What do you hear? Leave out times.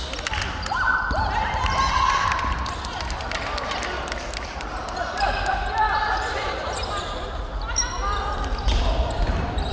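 A basketball bouncing on a hardwood gym floor, with scattered shouts and calls from players echoing around a large hall.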